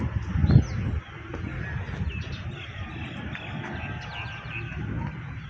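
Birds chirping and calling in the surrounding trees, busiest in the middle of the stretch, over a few low rumbles near the start.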